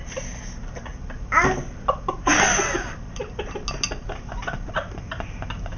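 A baby's short fussy vocal outbursts while being spoon-fed, two of them close together in the first half. A run of small clicks follows around the middle.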